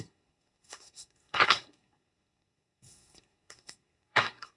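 A deck of tarot cards shuffled by hand: several short, separate swishes of cards sliding against each other, with brief pauses between.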